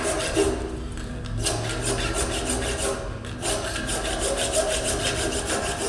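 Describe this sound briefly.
Nicholson Super Shear curved-tooth file rasping across a soft pot-metal part held in a bench vise, in repeated strokes that tear off chips.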